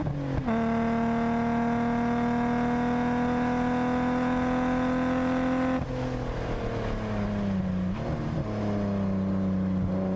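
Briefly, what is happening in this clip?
BMW 328i's straight-six engine pulling hard on a race track, heard from inside the cabin.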